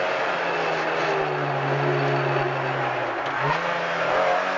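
Rally car engine heard from inside the cockpit while driving a stage. The engine note is steady at first, sinks slowly, then jumps up in pitch about three and a half seconds in.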